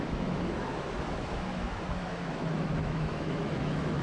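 Steady rush of wind on the camera's microphone, with a low hum that fades in and out underneath.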